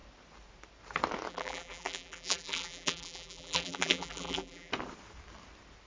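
A folded paper lyrics sheet being unfolded by hand: faint paper crinkling and crackling, starting about half a second in and dying away near the end.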